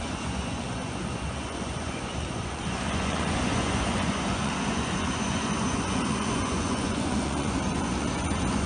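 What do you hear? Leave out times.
Jet aircraft noise on an airport apron.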